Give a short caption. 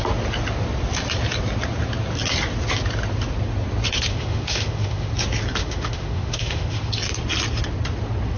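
A knife cutting and peeling the sheath off a wild bamboo shoot, in short, irregular, crisp strokes.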